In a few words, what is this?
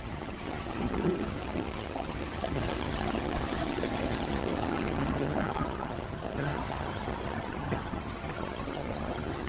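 stream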